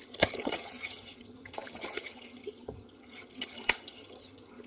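Fluffy shaving-cream slime being squished and kneaded by hand, giving faint, scattered crackles and clicks.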